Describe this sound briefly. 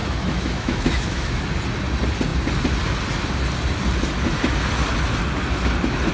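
Freight train of tank cars rolling past at steady speed: a continuous low rumble of steel wheels on rail, with irregular clacking as the wheels cross the rail joints.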